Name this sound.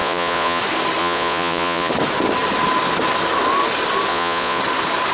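machine noise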